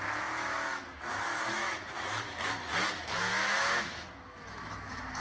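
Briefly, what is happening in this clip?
Monster truck engine running loud and revving hard, its pitch rising and falling again and again as the truck drives the dirt arena.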